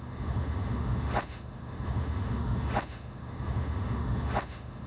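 Golf driver striking a ball off the tee: a sharp crack heard four times, evenly about a second and a half apart, over a steady low rumble. The sound cuts off to silence near the end.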